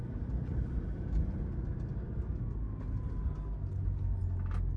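Remapped Toyota Fortuner's engine pulling steadily under load as the SUV drives through deep, loose dirt, a continuous low rumble with a few faint clicks.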